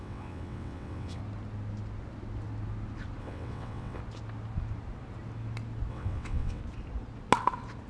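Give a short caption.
A ball being hit back and forth and bouncing on a hard court in two rallies, each stroke a sharp pop.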